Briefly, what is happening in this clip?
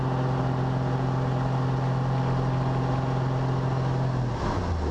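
Aerobatic plane's piston engine and propeller heard from inside the cockpit, a loud steady drone at high power.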